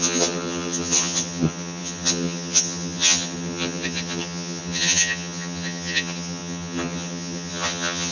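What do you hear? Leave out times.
Metal climbing gear (carabiners and quickdraws on a harness) clinking and jingling in irregular bursts as a lead climber moves up the rock, with scattered scrapes and taps.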